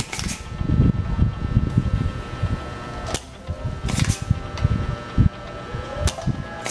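Spring-loaded desoldering pump snapping as its plunger is released, several sharp snaps spread over a few seconds, with dull knocks of the tool against the amplifier's board and chassis in between. This is solder being sucked off the pins of the master volume potentiometer to take it out for testing.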